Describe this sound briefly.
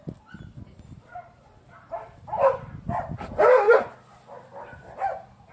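Dog barking repeatedly, single barks and quick runs of barks.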